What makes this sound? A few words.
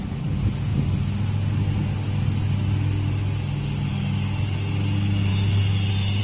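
engine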